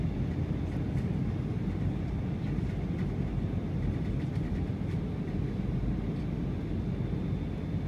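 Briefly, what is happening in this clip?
Steady low rumble of an airliner cabin during final approach, the jet engines and rushing air heard from inside, with a faint steady high whine over it.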